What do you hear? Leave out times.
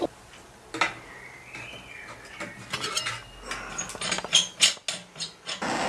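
Home-built OO gauge live steam locomotive being steamed up: small metal clinks and knocks, with hissing and water-like gurgling.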